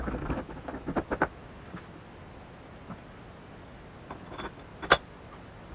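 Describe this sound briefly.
Scattered small clicks, taps and short scrapes of metal parts being handled and fitted by hand on a machined aluminium engine casing, including an Allen key working screws in its cover plate.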